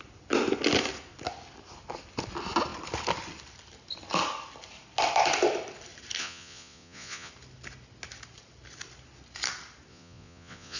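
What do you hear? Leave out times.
Plastic packaging being handled: a filled zip-lock plastic bag crinkles and rustles as it is squeezed and worked open, in dense bursts with sharp clicks between them.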